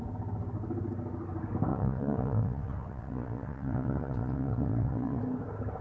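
Motor vehicle engine running with a low, steady rumble, heard from inside a vehicle driving through a flooded street.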